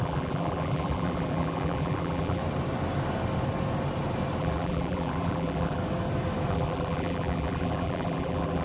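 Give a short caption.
Military amphibious assault vehicles driving on a beach: steady diesel engine and running-gear noise with a low rumble and a faint whine.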